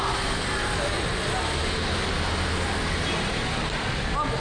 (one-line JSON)
{"title": "Chungli station, Taoyuan County - Walk into the station", "date": "2017-02-07 17:27:00", "description": "Walk into the station, Station hall, Station Message Broadcast", "latitude": "24.95", "longitude": "121.23", "altitude": "138", "timezone": "GMT+1"}